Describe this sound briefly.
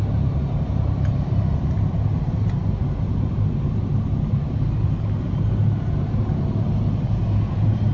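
V/Line diesel multiple unit passing, its diesel engines giving a steady low rumble.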